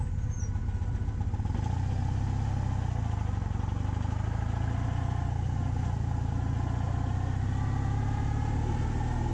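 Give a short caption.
BMW R 1200 C's air-cooled boxer twin engine running under way while riding, with a steady low rumble.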